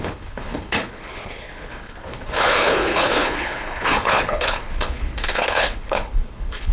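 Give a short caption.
Typing on a laptop keyboard: irregular runs of key clicks, broken by a couple of short rustling swishes, over a low steady room hum.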